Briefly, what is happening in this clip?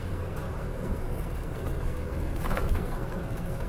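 Inside a moving double-decker bus: steady engine and road rumble.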